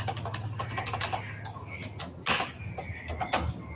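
Typing on a computer keyboard: an irregular run of key clicks, with one louder keystroke about two and a half seconds in.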